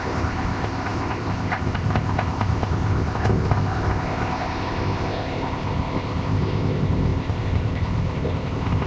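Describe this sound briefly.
Engine of a yellow tracked tractor running steadily, with a faint higher whine that comes and goes.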